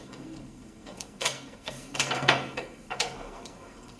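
Toy pieces knocking and clattering against a wooden toy train table and its track: a handful of separate knocks, a few of them close together about halfway through.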